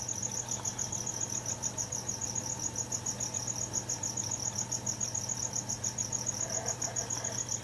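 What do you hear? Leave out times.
Crickets chirping in a continuous high-pitched trill with rapid, even pulsing.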